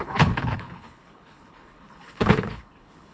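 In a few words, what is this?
storage bin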